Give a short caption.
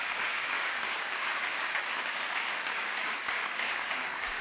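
Large audience applauding: loud, dense, steady clapping.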